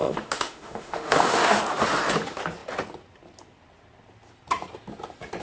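A cardboard toy box being opened and its plastic figure tray slid out: scattered clicks, then a rustling scrape of card and plastic lasting about a second and a half, and a sharp tap near the end.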